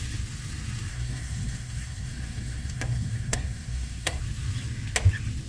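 Chocolate crêpe batter sizzling faintly on the hot plate of a Beper electric crêpe maker, a steady soft hiss. In the second half come four sharp clicks as the wooden spatula knocks against the plate.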